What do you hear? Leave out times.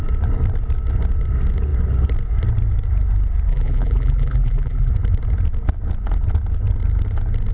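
Quad bike (ATV) engine running while riding, its pitch rising and falling with the throttle over a constant deep rumble.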